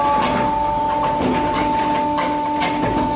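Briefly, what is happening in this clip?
Hydraulic machinery running with a steady whine as a toothed grab on a boom tears apart compressed alfalfa bales. A few clunks of the grab come through.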